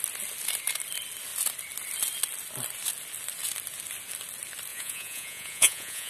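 A knife cutting fresh Asian coriander (culantro) by hand over a wok, with soft crinkly cuts and small ticks through the leaves and stems, and one sharp click about five and a half seconds in.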